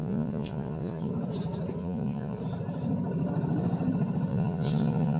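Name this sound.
engine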